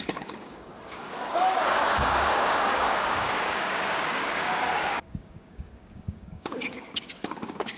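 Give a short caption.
Tennis rally: tennis balls struck by rackets and bouncing on a hard court at a steady back-and-forth pace, with a few brief shoe squeaks.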